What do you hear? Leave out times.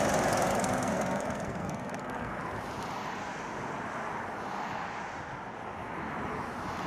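Road traffic: lorries and cars passing one after another.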